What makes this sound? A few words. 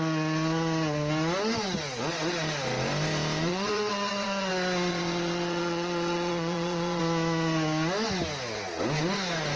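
chainsaw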